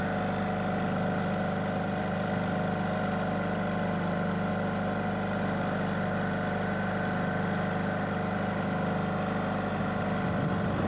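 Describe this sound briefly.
Crawler dozer's engine idling steadily.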